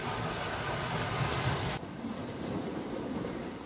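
Sea waves washing in, with wind on the microphone. The rush drops suddenly to a quieter, lower sound about two seconds in.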